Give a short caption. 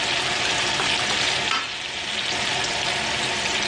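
Onions, garlic and shallots sizzling in hot oil in a nonstick Scanpan frying pan, stirred with a plastic spatula, the sizzle crackling steadily as green chilies and green tomato go in; a faint steady hum runs underneath.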